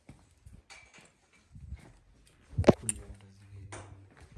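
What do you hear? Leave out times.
Scattered knocks and footfalls on a wooden floor as someone moves about handling a phone camera.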